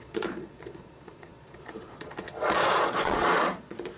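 Small plastic parts of an RC buggy's front suspension clicking and rattling as a caster spacer is clipped onto the hinge pin with needle-nose pliers. Faint clicks come first, then about three seconds in a second-long burst of rattling with one sharp snap in the middle.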